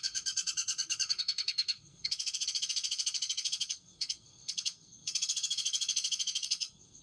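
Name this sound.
shrike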